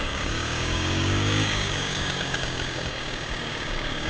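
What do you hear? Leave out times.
Small dirt bike's engine running under the rider, its revs rising and falling in repeated surges, with the throttle not working well.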